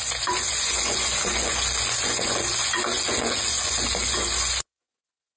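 Shallots sizzling as they fry in hot coconut oil in a clay pot while being stirred, with scattered sharp clicks. The sound cuts off suddenly near the end.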